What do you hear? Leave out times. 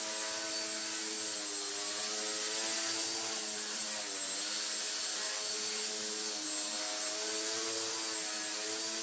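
Small electric RC plane's Turnigy 2204-14T brushless outrunner motor and propeller holding a nose-up hover, a continuous buzzing drone whose pitch keeps rising and falling as the throttle is adjusted to hold the plane in place. A thin steady high whine sits above it.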